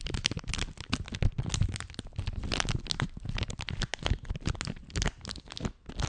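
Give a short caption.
A small printed paper packet wrapper being crinkled, rubbed and scratched by fingers very close to a microphone. It makes a dense, irregular run of sharp crackles and clicks.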